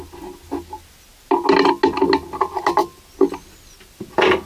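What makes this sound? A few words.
drill chuck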